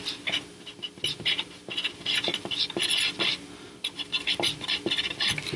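Pencil writing on lined paper: faint, intermittent scratching in short strokes as letters and symbols are written, with a soft knock near the end.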